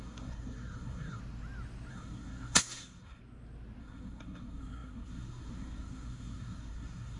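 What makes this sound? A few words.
air rifle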